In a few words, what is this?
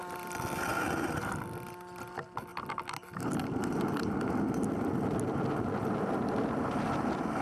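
wind noise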